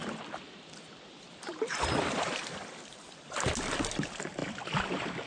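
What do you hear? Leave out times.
Kayak paddle strokes in shallow water.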